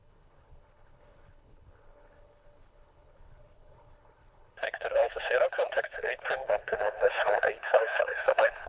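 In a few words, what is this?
radio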